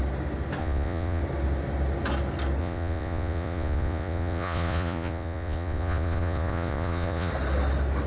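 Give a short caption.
Caterpillar 312 tracked excavator's diesel engine running steadily while the machine tracks and turns, with scattered clanks from its steel tracks.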